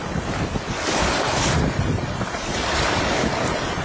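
Wind gusting over the microphone and choppy water rushing along the hull of a Contessa 26 sailboat heeled under sail, with a louder rush about a second in.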